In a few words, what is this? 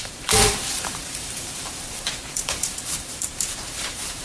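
handling noise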